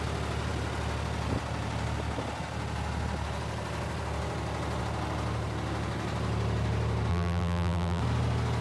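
2005 JLG 3394RT rough-terrain scissor lift's diesel engine idling steadily, with a single light tap about one and a half seconds in.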